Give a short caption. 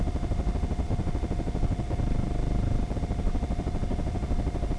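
Steady low rumble of wind and vibration on a bicycle-mounted action camera moving over a gravel road, with a faint, steady high whine.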